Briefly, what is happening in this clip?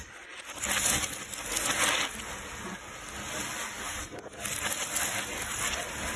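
Hands stirring and scooping a large pile of cardboard jigsaw puzzle pieces on a tabletop: a continuous rustling clatter of pieces sliding over one another, with louder swells as handfuls are lifted and let fall.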